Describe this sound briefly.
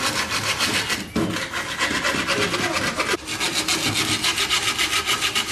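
Hand saw cutting through a green bamboo culm in rapid back-and-forth rasping strokes.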